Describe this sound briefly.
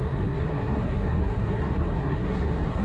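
Steady low rumble of strong wind and rough sea heard on the open deck of a cargo ship, with no distinct events.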